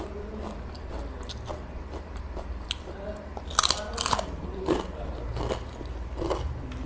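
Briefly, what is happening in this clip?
Potato chips being bitten and chewed close to the microphone: a run of crisp crunches.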